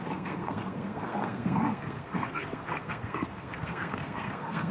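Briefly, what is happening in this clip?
A dog panting, among many short, irregular clicks and scuffling noises.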